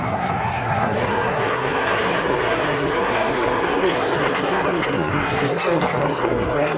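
Jet engines of a NASA F-15D and an F-18 flying past together: a loud, steady jet rush with a sweeping, phasing tone that dips and rises again as they go by, easing off near the end.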